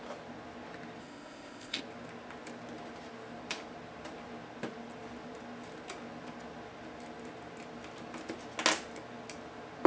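Small clicks and scrapes of plastic parts and thin cables being handled as an Acer Aspire One netbook's screen assembly is taken apart, over a faint steady hum. Two louder knocks come near the end, the last as a pocketknife is set down on the table.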